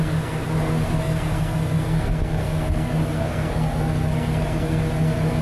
Bolton Hill, Baltimore, MD, USA - cool
its cool in here
19 September, 10:30